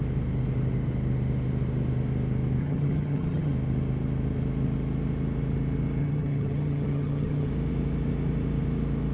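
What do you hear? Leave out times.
2004 Honda RC51 SP2's 1000 cc V-twin engine pulling the bike up through the gears.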